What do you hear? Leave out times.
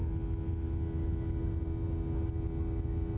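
Jet airliner's underwing turbofan engines at climb power after takeoff, heard from inside the cabin: a loud, steady drone with a constant hum over a deep rumble.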